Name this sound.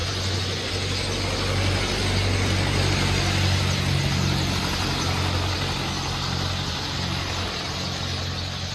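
road traffic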